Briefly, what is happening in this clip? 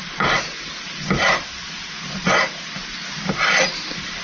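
Santoku knife cutting cooked pork knuckle meat into cubes on a wooden cutting board.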